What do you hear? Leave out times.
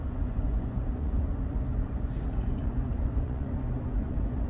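Steady low rumble of outdoor background noise.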